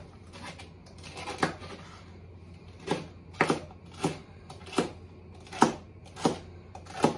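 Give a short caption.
Chef's knife chopping celery on a cutting board.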